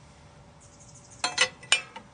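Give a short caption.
Scattered clicks and knocks of metal tools being handled and a socket fitted.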